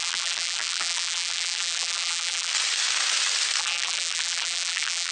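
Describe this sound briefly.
Blizzard snow pelting a One Tigris Rock Fortress tent's fabric, heard from inside the tent: a steady hissing patter with many fine ticks.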